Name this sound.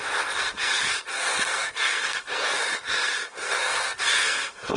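breathing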